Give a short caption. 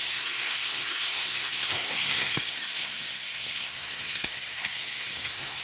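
Chopped ivy gourd, onion, capsicum and potato sizzling steadily in hot oil in a metal wok, with scattered clicks and scrapes of a spatula stirring against the pan.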